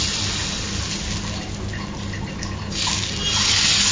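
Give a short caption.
Atta dosa batter sizzling on a hot oiled non-stick tawa as a ladle spreads it round.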